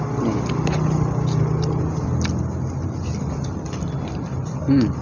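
Steady low hum of an engine running, like passing street traffic, with a few light clicks of metal forks against plates and a brief murmured "hmm" near the end.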